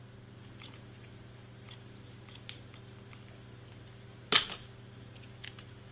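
Hot glue gun worked along a cardstock piece: faint clicks and ticks about once a second, with a sharper click about two and a half seconds in. About four and a half seconds in comes a sharp clack with a short rattle as the glue gun is set down on the cutting mat. A faint steady hum runs underneath.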